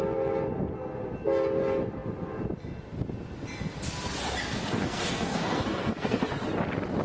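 Amtrak GE Genesis diesel locomotive sounding its horn in two blasts of about a second each. The train then passes close at speed: a loud rush and rumble of the locomotive and double-deck Superliner cars' wheels on the rails.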